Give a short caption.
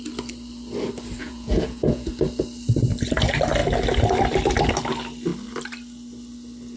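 Carbonated soda being opened and poured.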